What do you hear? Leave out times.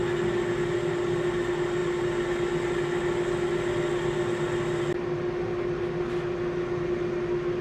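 Metal lathe running steadily with a strong constant hum while rough-turning an engine valve's stem at 0.25 mm per pass.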